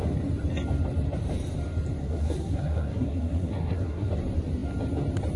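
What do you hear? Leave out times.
Container freight train rolling past close by: a steady, loud low rumble of wagons on the rails, with a few faint clicks.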